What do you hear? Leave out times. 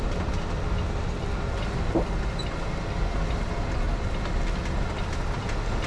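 Peterbilt semi truck's diesel engine and road noise heard inside the cab, a steady low rumble, while the automatic transmission will not downshift to fifth gear.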